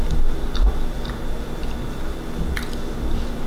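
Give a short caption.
A fork clicking against a ceramic plate as a bite of cake is cut and eaten.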